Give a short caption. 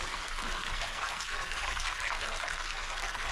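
Shallow forest creek running and trickling over its sandy, rocky bed: a steady watery hiss.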